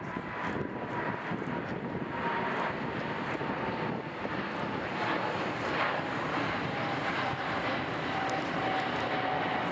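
A Boeing 777-200F freighter's twin GE90 turbofans at takeoff thrust as it climbs out: a steady, loud jet roar with a thin high whine that slowly falls in pitch.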